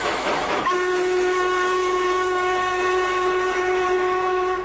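Steam locomotive whistle: one long steady blast that starts about half a second in and stops just before the end, over a hiss of steam.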